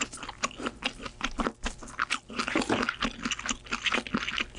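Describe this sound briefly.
The shell of a steamed crab cracking and crunching as it is broken apart and eaten close to the microphone, a dense run of crisp clicks and crackles, with chewing.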